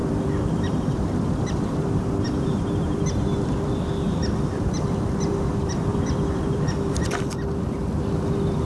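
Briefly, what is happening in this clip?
Animal calls over a steady low drone, with short high chirps scattered through.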